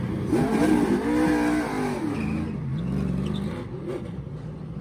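NASCAR Truck Series race truck's V8 engine revving hard as the truck accelerates out of its pit stall: the engine note climbs sharply about half a second in, holds, then falls away and rises again as it shifts and drives off.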